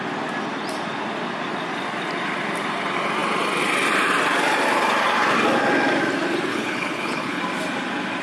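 Steady outdoor background noise, with a vehicle passing that swells to a peak about halfway through and fades away again.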